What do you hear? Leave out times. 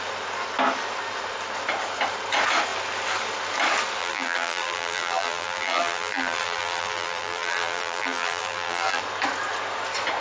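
Wooden spatula stirring vermicelli upma in a kadai, with irregular scrapes and knocks against the pan over a steady low sizzle of frying.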